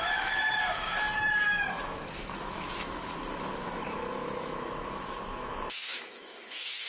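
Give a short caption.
A rooster crowing.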